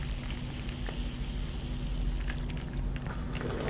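Carbonated soda pouring from a can into a glass and fizzing, then drunk from the glass with swallowing sounds about three and a half seconds in.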